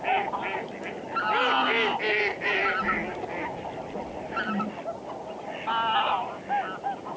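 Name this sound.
waterfowl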